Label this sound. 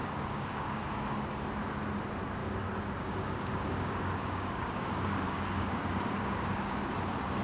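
traffic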